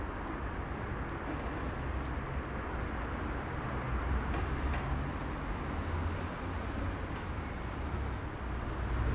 leipzig lindenau, spielplatz am karl-heine-kanal nahe gießerstraße
ein spielplatz am karl-heinekanal an der brücke gießerstraße.
Leipzig, Deutschland, 31 August 2011, 15:30